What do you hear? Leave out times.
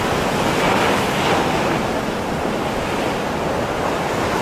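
Ocean surf breaking and washing on the shore.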